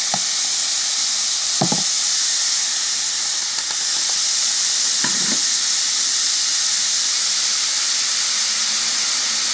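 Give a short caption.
Bath bombs fizzing in a basin of water, a steady soft hiss, with a few light knocks.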